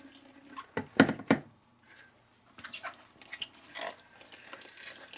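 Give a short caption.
Salted napa cabbage lifted dripping out of its brine in a plastic pickling bucket, with scattered drips and wet squelches.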